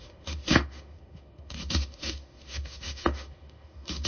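A kitchen knife slicing through a raw onion and knocking on a wooden cutting board, in a few separate, irregular strokes.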